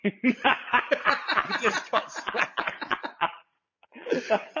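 Men laughing hard, in quick repeated bursts, with a short break a little before the end.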